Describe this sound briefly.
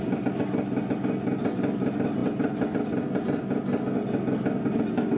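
Yamaha RD250LC race bike's liquid-cooled two-stroke parallel-twin engine idling steadily on the stand.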